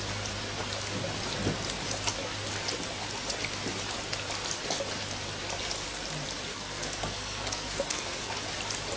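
Rain falling: a steady patter with many scattered drop ticks, over a low steady hum.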